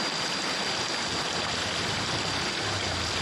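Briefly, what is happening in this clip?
Shallow rocky stream rushing over stones, a steady hiss of running water.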